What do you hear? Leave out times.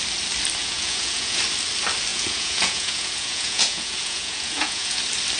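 Beef intestines and heart sizzling steadily on a tabletop grill pan, with irregular sharp clicks as metal tongs turn the pieces.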